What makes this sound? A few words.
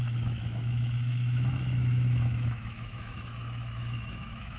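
pickup truck engine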